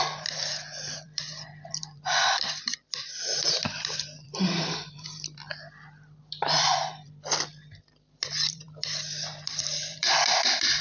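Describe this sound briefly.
Repeated breathy gasps and hissing breaths through the mouth.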